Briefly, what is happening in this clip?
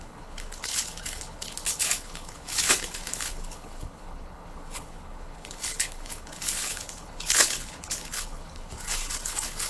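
Trading-card pack wrappers being torn open and crinkled by gloved hands while cards are flipped and stacked, giving a run of papery crackles and rustles. Three sharper crackles stand out.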